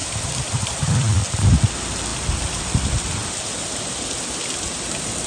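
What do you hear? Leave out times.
Heavy hurricane rain pouring down onto open floodwater: a steady, even hiss.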